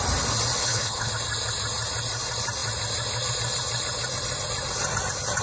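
Humber Super Snipe's straight-six petrol engine running steadily just after firing up, on its first start as a barn find.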